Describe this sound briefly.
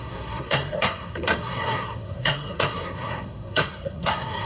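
A metal spatula scraping and clanking on a large flat iron tawa griddle as fish katakat is stirred and chopped, over the sizzle of frying.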